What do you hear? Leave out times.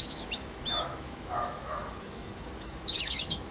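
European robin singing: phrases of thin, high, warbling notes with short pauses between them.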